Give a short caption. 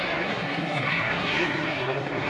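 Boeing 737 twin-turbofan airliner climbing out after take-off.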